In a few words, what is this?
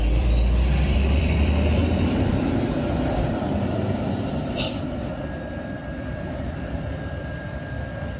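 truck engine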